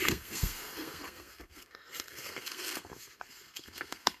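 Paper and packing material rustling as a shipping box is opened and its instruction sheet is handled, with a few sharp clicks about four seconds in.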